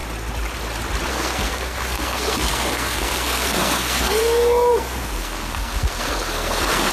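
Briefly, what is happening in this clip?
Shallow seawater sloshing and splashing around a person wading and pushing a floating object.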